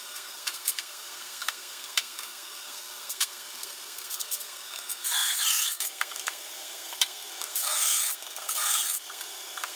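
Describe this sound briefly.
Cordless drill boring pocket holes through a Kreg pocket-hole jig into a pine board.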